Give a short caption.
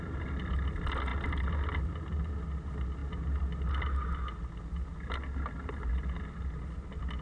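Riding noise from a bicycle-mounted action camera in its case: a steady, heavy low rumble of wind and road vibration, with occasional sharp knocks.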